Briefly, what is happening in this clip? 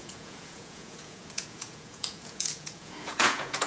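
Plastic clothes hangers clicking and clothes rustling as garments are hung up, with a few separate sharp clicks.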